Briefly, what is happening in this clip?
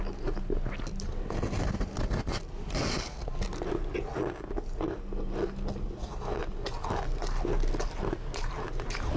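Close-up biting and chewing of a frosty block of pink ice: a dense, continuous run of crunches and crackles, with a few louder bites along the way.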